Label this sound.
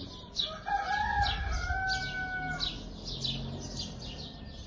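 rooster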